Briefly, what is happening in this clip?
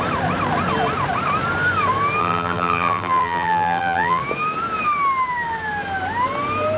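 Vehicle sirens wailing, their pitch sweeping slowly up and down.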